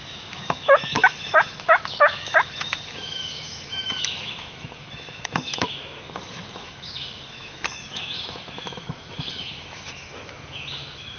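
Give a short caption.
Wild turkey yelping.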